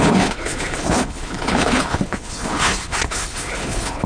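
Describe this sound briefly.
Paper pages of a thick book being leafed through and handled, with soft rustling and occasional sharp taps and bumps.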